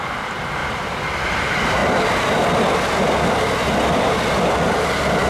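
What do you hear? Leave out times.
Two trains passing on the Hokuriku Main Line, one after the other.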